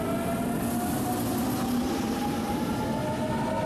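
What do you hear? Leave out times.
JR Kyushu 883 series electric train pulling away: its motor whine climbs in pitch in several tones as it accelerates, over wheel and rail rumble.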